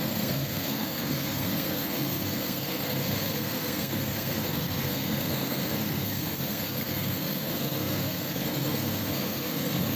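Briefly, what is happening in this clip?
Steady rushing drone of a kitchen fan running over a wok of luffa, bean sprouts and tofu cooking on the cooker.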